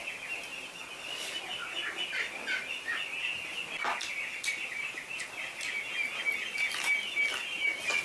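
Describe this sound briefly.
A constant chatter of high, rapid peeping from ducklings runs under the whole stretch. Scattered sharp clicks and smacks come through it from eating by hand.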